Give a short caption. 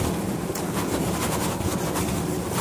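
Whiteboard duster wiping marker writing off a whiteboard: faint, repeated rubbing strokes.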